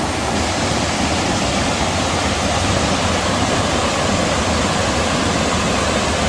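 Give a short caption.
Small mountain waterfall and stream, running full after rain, with a steady, unchanging rush of water.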